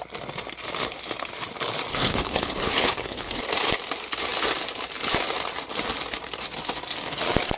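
Crinkling of a plastic bag as a plastic model kit sprue is handled and turned over in it, with a few sharp clicks of the plastic parts knocking, the last one doubled near the end.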